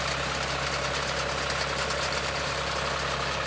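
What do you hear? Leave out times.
John Deere tractor's diesel engine running steadily under load as it drives a front-mounted reaper through standing paddy.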